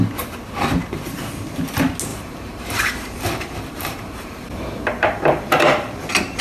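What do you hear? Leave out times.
Handling sounds of an amplifier chassis being slid back into its carpeted cabinet.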